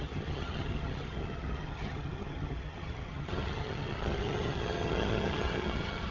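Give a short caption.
Honda PCX scooter on the move: its single-cylinder engine running under steady wind and road rumble on the microphone.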